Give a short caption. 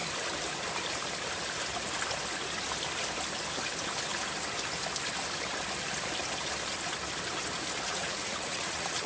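Flowing water, a steady unbroken rush.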